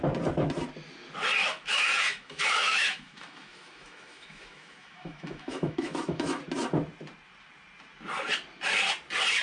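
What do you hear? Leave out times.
Steel palette knife scraping and mixing oil paint on a palette: short scraping strokes in groups of three or four, with duller rubbing sounds between them.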